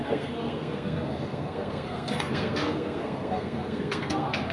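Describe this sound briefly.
Sharp wooden clacks of a carrom striker hitting carrom men and knocking against the board, several of them in short clusters, over a steady murmur of voices.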